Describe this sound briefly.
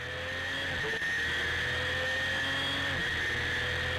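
Honda CBR250RR's inline four-cylinder engine accelerating hard, heard onboard over wind rush.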